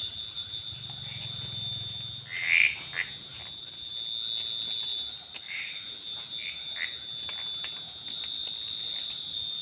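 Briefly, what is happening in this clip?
Night tropical forest chorus: steady, high-pitched insect trilling.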